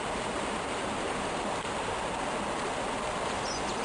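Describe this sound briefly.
Stream water rushing steadily.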